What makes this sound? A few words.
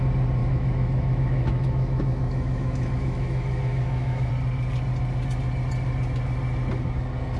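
boat engine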